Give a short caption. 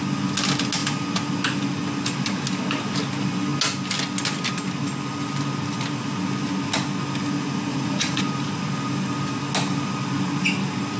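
Irregular sharp clicks and clacks as the pad-roller arms, gate and sprocket guards of a Cinemeccanica Victoria 5 35mm projector are opened and snapped shut by hand while film is threaded. A steady low hum runs underneath.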